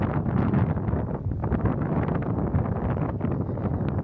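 Strong wind buffeting the microphone in a steady, loud rumble.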